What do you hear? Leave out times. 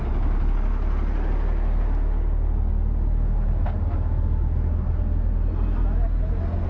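City street sound picked up while walking.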